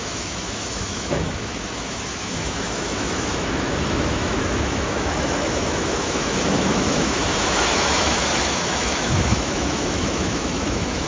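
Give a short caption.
Automatic gantry car wash at work: high-pressure water jets spray the car's sills and lower body and water streams off onto the wash-bay floor, making a steady rushing hiss.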